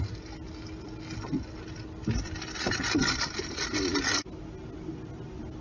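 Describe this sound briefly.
Knocks and scraping on a bass boat's deck as a hooked fish is landed and handled.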